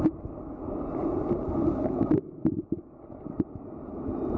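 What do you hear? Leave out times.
Muffled underwater noise picked up by a camera held underwater: a steady gurgling wash of water, dull and without any crisp highs, with scattered small knocks.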